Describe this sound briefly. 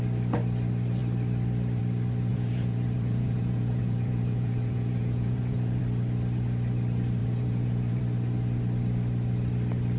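Steady low machine hum, with a handful of soft knocks and taps.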